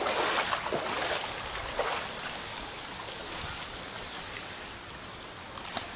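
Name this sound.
wading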